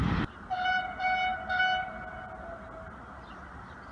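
Loud rushing noise that cuts off abruptly about half a second in, followed by three short toots of a train horn, each about a quarter of a second long, with the last one fading away.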